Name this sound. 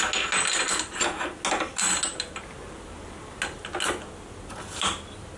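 metal parts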